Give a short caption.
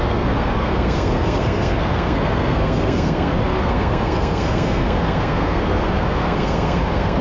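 Small airplane cabin noise: engine and propeller drone under a steady rush of air.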